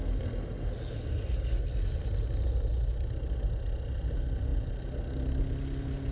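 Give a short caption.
Racing kart engine at speed heard from on board, the revs rising and falling through corners, with a heavy low rumble.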